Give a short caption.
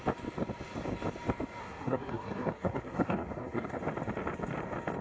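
Twin jet engines of a Boeing 777 at takeoff power during climb-out, a loud rumble full of irregular crackle with a faint steady whine.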